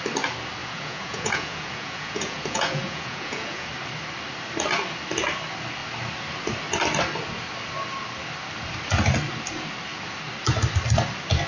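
Scattered soft clicks of a computer mouse and keyboard, with a quick run of keystrokes near the end.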